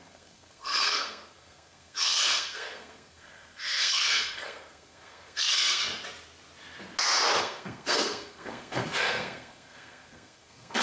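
A man breathing hard and deliberately while recovering between heavy single reps of barbell curls: loud, breathy inhales and exhales about every one and a half seconds, coming closer together in the last few seconds as he takes up the bar. One sharp click about seven seconds in.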